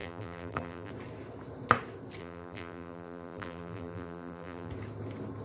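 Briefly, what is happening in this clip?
Soaked basmati rice poured from a plastic bowl into a pot of spiced broth, splashing into the liquid, with scattered sharp knocks of the bowl and spatula against the pot over a steady low hum.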